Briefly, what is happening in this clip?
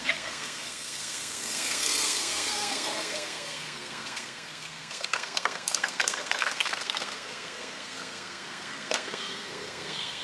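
A metal spoon scraping and clinking against a stainless steel bowl while tossing cut fruit in chili sauce.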